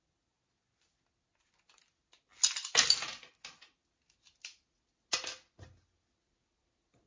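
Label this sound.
toy gun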